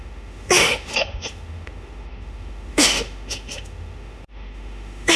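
A woman sneezing three times in a row, about two seconds apart, in a sneezing fit. Each sneeze is a sharp, loud burst followed by a couple of smaller, shorter sounds.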